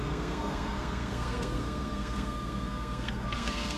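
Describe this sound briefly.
Diesel engine of a compact construction machine running steadily under work.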